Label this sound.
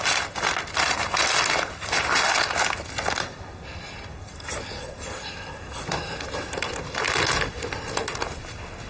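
snack wrapper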